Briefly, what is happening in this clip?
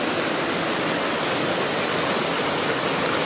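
Mountain stream rushing down a cascade of small waterfalls over rock slabs, a steady, loud rush of water.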